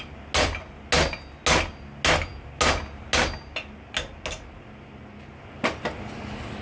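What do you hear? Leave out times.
A steel hand hammer striking a hot punch held on red-hot steel over an anvil, punching a hole in the stock.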